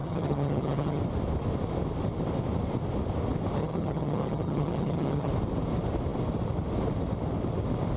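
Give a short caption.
Steady, loud rush of wind noise on the microphone mixed with engine and tyre noise from a Saleen car running at high speed, with no distinct engine note or change in pace.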